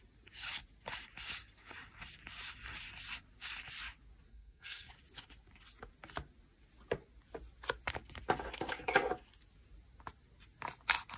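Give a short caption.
Yu-Gi-Oh! booster pack foil wrappers being torn open and the packs and cards handled. It comes as short tearing and crinkling rustles and crisp clicks, in clusters with brief pauses.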